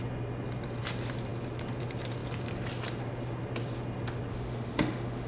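Soft rustles and light taps of paper money being handled on a bar counter, with a sharper knock about four and a half seconds in, over a steady low hum.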